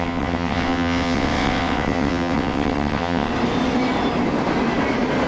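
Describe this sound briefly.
BNSF intermodal freight train rolling past: a loud, steady rumble of wheels on rail with a continuous low hum and faint wavering high tones.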